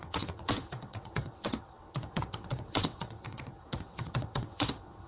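Fingers typing in an irregular run of taps and clicks, several a second with short pauses, while searching for a Bible verse.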